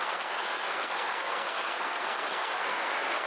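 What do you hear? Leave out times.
Heavy rain pouring on a tipi tent and the grass around it.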